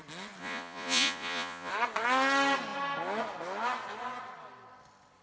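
Two-stroke mountain snowmobile engine revving hard in deep snow, its pitch rising and falling again and again as the throttle is worked. It is loudest mid-way and fades out near the end as the machine moves off.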